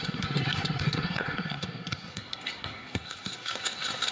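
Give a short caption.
Stone roller crushing and grinding garlic cloves, onion and ginger on a flat grinding stone (sil-batta): irregular knocks of stone on stone.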